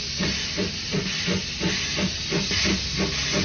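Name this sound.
steam locomotive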